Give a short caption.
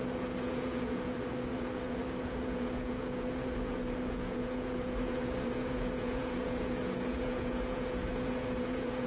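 Steady hiss with a constant low electrical hum, unchanging throughout, with no distinct events.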